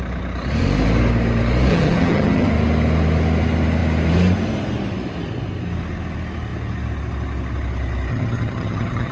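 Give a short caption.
2002 International 8100 truck's diesel engine idling.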